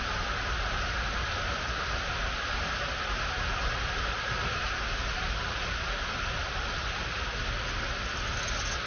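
Steady running noise of an H0-scale model train on the track, even throughout with no clicks or pauses.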